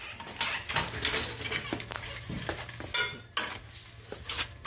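Metal hand tools clinking and clattering as they are picked up and handled: a series of light metallic clicks and knocks over a low steady hum.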